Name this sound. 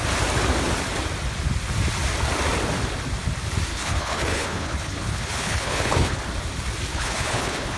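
bow wave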